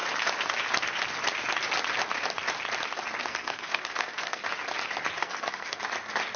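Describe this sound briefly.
Audience applauding steadily, many people clapping at once in a large lecture hall.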